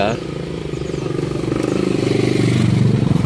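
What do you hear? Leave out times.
Motor vehicles passing by, heard as two swells that rise and fade.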